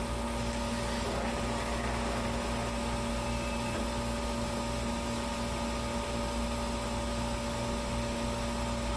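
Steady faint electrical mains hum with a light hiss.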